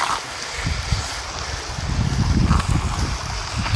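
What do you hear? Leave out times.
Gusting wind buffeting a handheld phone's microphone in an uneven low rumble, with a few sharp handling clicks and rustles from fingers on the phone.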